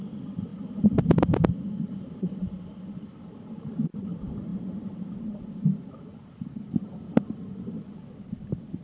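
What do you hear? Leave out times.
Muffled underwater rumble picked up by a camera in a waterproof housing as it moves through the water, with scattered sharp clicks and knocks on the housing.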